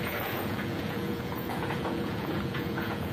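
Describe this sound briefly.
Steady loud machine drone inside a C-17 Globemaster III cargo hold.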